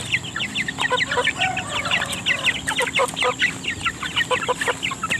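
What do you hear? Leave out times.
Chickens clucking, with many rapid short, high-pitched peeps overlapping throughout.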